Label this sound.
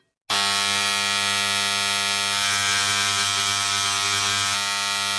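electric engraver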